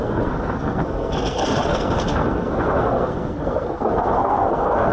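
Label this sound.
wind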